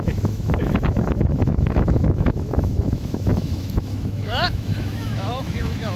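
Wind buffeting the microphone over the steady low hum of a truck engine as the truck tows sleds through snow. About four and a half seconds in comes a high, rising shriek, followed by a wavering yell.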